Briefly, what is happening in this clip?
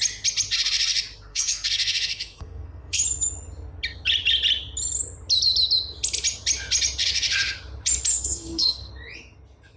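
Cucak cungkok (orange-bellied leafbird) singing. It gives long runs of loud, rapid, high-pitched chattering and trilling phrases.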